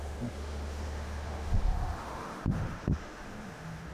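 Car cabin with a low steady hum from the car. Two sharp knocks come about half a second apart, a little past halfway.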